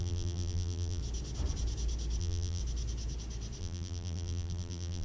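Felt-tip marker scratching on paper in rapid, even back-and-forth strokes while colouring in a small area.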